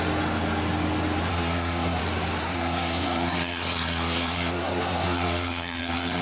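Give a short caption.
Mahindra Arjun 605 tractor's diesel engine running steadily at an even pitch while hauling a fully loaded soil trolley, working under heavy load.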